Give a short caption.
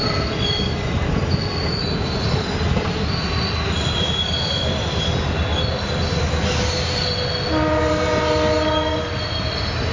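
Passenger train running at speed, heard from an open coach doorway: a steady heavy rumble and clatter of wheels on rail, with a faint high squeal coming and going.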